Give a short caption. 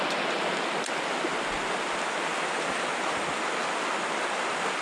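Steady rushing of river water running over rocky shoals.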